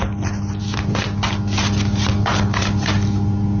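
A deck of tarot cards being shuffled by hand: a run of quick, irregular papery clicks and riffles as the cards are worked to draw a clarifier card.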